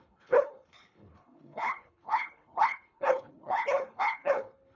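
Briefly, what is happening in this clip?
Labrador retriever barking up at a cat.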